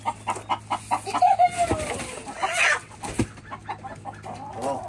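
Backyard chickens clucking in a string of short calls, with one longer call falling in pitch about one and a half seconds in.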